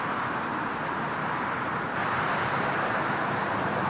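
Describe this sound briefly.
Steady outdoor din of road traffic.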